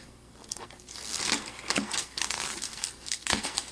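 Thin plastic film lid being peeled off a microwave meal tray: crinkling and crackling in an irregular run of rustles, starting about a second in and stopping just before the end.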